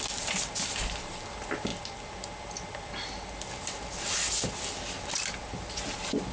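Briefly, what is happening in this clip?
Seashells and pebbles clicking and clattering as they are picked up by hand and set down on a canvas.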